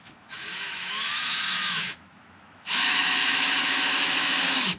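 Power drill run twice overhead, fixing the cab locker in place with screws: a shorter run about half a second in, then a longer, louder one from about three seconds, its motor winding down as it stops.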